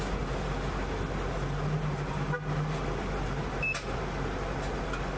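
Steady rush of road traffic from passing cars and trucks, with a low drone for about a second and a half near the middle and a brief two-tone car horn honk near the end.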